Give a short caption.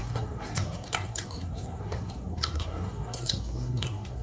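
A person eating close to the microphone: chewing and biting food, with crisp crunches and many small sharp mouth clicks, over a steady low hum.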